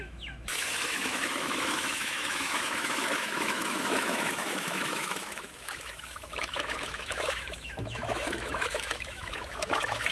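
Water poured steadily into a large aluminium pot of raw chicken pieces, starting suddenly about half a second in and running for about five seconds. The chicken is then stirred through the water with a stick, giving irregular splashing and sloshing as it is washed.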